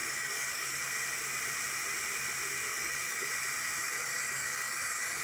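Bathroom sink tap running with hot and cold water mixed, a steady hiss of water pouring into the basin.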